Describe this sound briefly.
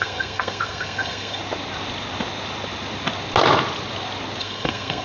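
Hatchet chopping short lengths of wooden board into kindling.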